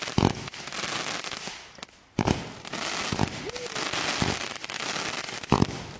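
Consumer firework cake firing: a dense crackling hiss of rising comets and crackling stars. Several sharp launch thumps come through, and there is a short lull about two seconds in.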